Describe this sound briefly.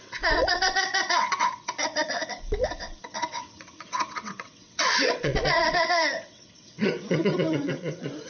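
Young child laughing in several high-pitched bursts of rapid giggles.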